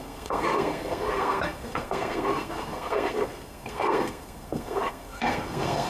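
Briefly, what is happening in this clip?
Wooden spatula stirring rice-flour batter into thick taro paste in a nonstick frying pan: irregular soft scraping against the pan, with a few sharp knocks.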